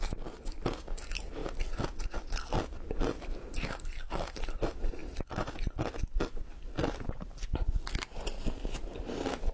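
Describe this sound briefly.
Shaved ice being bitten and chewed by the mouthful, a dense run of many irregular, crisp crunches.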